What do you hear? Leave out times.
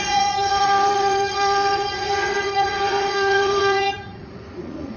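CNC router spindle whining at one steady pitch as its bit cuts a carved pattern into a board.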